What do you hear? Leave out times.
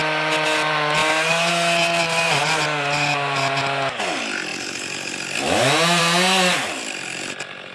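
Stihl two-stroke chainsaw cutting into a standing tree trunk.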